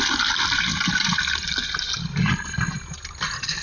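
Water splashing and sloshing as live fish are tipped from a plastic bucket into a shallow pond, with scattered small splashes and a few low thumps.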